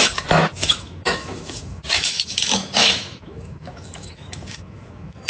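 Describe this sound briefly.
Kitchen handling sounds: irregular sharp knocks, taps and clinks of a knife on a wooden board and small cups against a glass mixing bowl.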